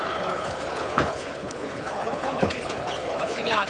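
Two sharp thuds in a boxing ring, about a second and a half apart, as blows land or feet strike the canvas, over the chatter of an arena crowd.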